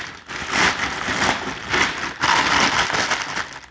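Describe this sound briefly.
Clear plastic bag crinkling as it is handled and pulled back off a boxed aluminium cylinder head.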